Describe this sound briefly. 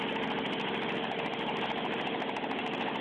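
Small helicopter running steadily on the ground at idle, engine and rotor turning, before lifting off.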